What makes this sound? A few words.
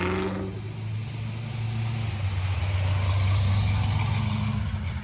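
car engine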